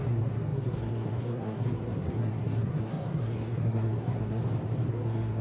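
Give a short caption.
Cloth rubbing over a chalkboard in steady, repeated back-and-forth strokes, erasing the chalk writing.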